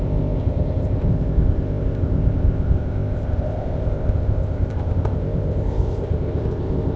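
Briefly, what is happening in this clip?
Car interior: engine hum and low road rumble of a car driving slowly, steady throughout.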